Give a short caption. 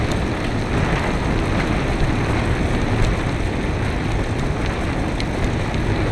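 Steady rushing and rattling of wind and road vibration on a bicycle-mounted camera as the bike rides along.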